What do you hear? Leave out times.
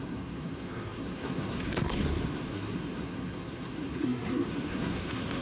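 A dog approaching, panting.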